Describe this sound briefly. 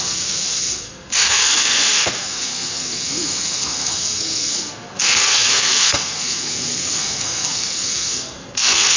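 105-amp Hypertherm plasma torch on a CNC table cutting steel plate.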